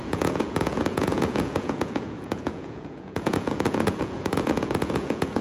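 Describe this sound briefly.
Aerial fireworks going off at close range.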